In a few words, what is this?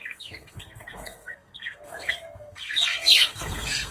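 budgerigar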